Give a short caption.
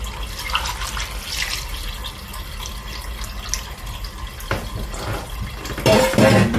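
A wooden spoon stirring wet rice in an aluminium pot, knocking against the metal.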